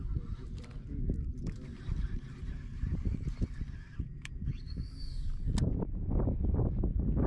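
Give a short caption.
Uneven low rumble of wind and water around the aluminum boat.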